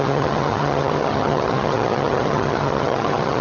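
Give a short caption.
River water rushing steadily over a shallow rocky riffle: an even, unbroken rushing noise.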